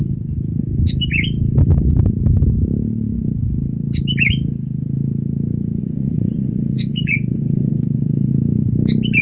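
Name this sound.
bulbul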